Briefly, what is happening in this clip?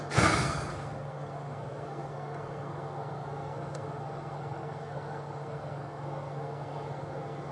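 Denford Novamill CNC milling machine's spindle running.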